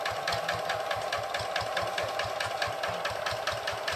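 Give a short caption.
Single-cylinder diesel engine of a Quick G1000 hand tractor running steadily with an even, rapid chugging beat.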